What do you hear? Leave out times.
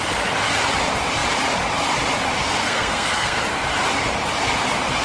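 A JR East E353 series electric limited express train runs close past a station platform.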